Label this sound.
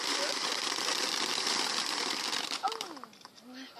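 firework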